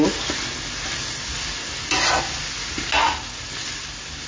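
Diced carrots, green peas and liver sizzling in oil in a frying pan, with a steady hiss. A spoon scrapes and stirs through them twice, about two and three seconds in.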